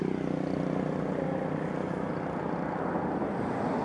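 Steady rumble of motor traffic, with one engine's hum fading out about half a second in.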